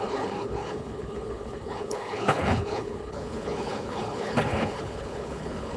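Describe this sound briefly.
FDM 3D printer printing: its stepper motors whine in pitches that shift and glide as the print head moves, over a steady fan hiss, with a few faint clicks.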